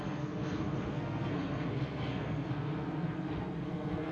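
Twin-engine jet airliner passing low overhead, its engines making a loud, steady rumble.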